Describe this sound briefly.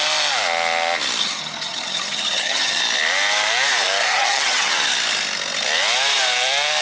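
John Deere 790 compact tractor running with its Bush Hog rotary cutter engaged while clearing brush. The engine note keeps sagging and recovering as the load comes and goes.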